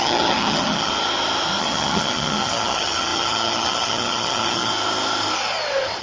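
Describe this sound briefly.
Electric hand drill boring into the metal lock of a motorcycle's fuel-tank cap, drilling the lock out.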